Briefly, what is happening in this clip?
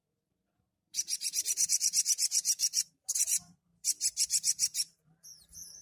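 Male olive-backed sunbird singing.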